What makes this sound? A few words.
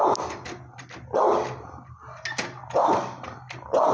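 dog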